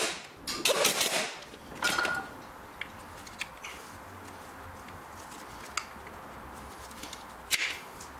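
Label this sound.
ratchet wrench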